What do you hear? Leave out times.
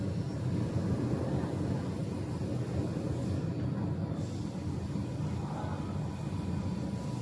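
Tape-converting machinery in a stationery tape factory running with a steady low mechanical hum.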